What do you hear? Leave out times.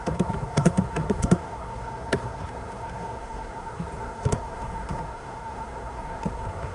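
Typing on a computer keyboard in irregular bursts of keystrokes, with pauses between words, over a steady high hum.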